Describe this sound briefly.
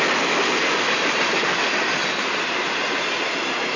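Freight cars of a long Florida East Coast Railway freight train rolling past at close range: a loud, steady noise of steel wheels running on the rails.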